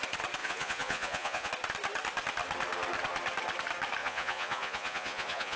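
A fast, unbroken run of sharp cracks, about ten a second, from a string of firecrackers going off.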